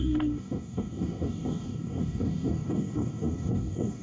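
Rhythmic whooshing of a campfire being fanned to bring it to glowing embers, about three to four puffs a second. A brief voiced sound comes at the very start.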